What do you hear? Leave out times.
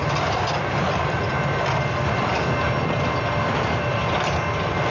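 Double-stack intermodal freight train passing close by at speed: a steady rumble and rattle of container cars rolling over the rails.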